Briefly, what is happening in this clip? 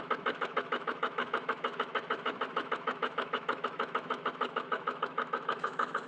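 Single-cylinder diesel walking-tractor engine running steadily while it drives a water pump, with a fast, even exhaust beat.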